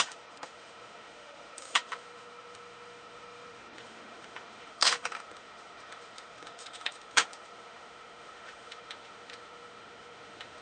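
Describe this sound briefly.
Magnetic screwdriver driving screws into a small form factor power supply's bracket: about half a dozen sharp metallic clicks and taps scattered through, over a steady faint hum.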